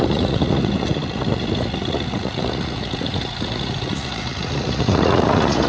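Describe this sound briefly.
Belarus 510 tractor's diesel engine running under load as it pulls a disc harrow across a field. It is loudest as the tractor passes close by.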